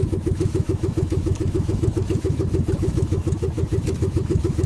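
Small engine of an outrigger fishing boat running steadily at low speed, with a rapid, even chug.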